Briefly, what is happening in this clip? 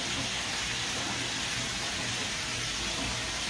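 Chicken pieces sizzling on an indoor electric grill: a steady hiss with a low hum underneath.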